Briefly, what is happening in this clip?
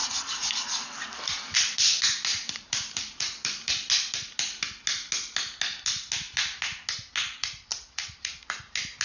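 Hands massaging bare, oiled skin on a man's chest: soft rubbing and sliding.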